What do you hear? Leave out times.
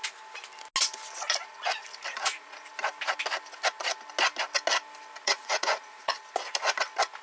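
Notched trowel scraping and combing thinset mortar across a wall, in many quick, irregular strokes.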